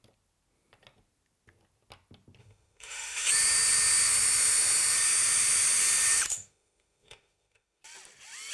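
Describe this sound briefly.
Cordless drill running in four separate bursts with a steady whine, each starting and stopping sharply, as four holes are drilled through a Tortoise point-motor guide plate into the wooden baseboard.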